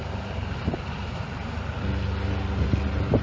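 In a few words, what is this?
boat engine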